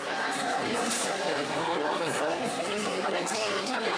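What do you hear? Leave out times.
Many people talking at once in a large, echoing hall: a steady babble of crowd chatter with no single voice standing out.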